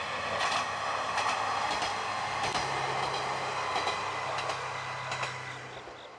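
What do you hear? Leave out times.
Kanto Railway KiHa 2200-series diesel railcar passing by.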